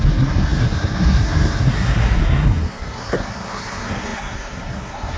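Wind buffeting the microphone over small waves washing onto the shore. The wind rumble drops away about two and a half seconds in, leaving the quieter wash of the surf.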